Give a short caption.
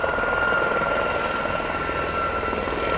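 A formation of four Westland Gazelle helicopters flying past.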